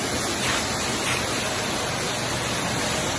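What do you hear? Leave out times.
Steady rush of a swollen river running high after heavy rain.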